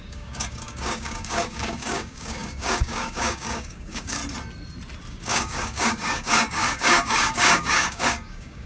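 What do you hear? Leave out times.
Handsaw cutting through a wooden board.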